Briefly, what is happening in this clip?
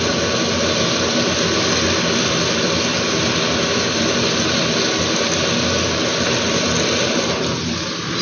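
Kitchen range-hood extractor fan running, a steady whirring hum with a rushing-air hiss.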